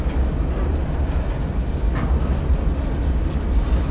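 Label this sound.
freight train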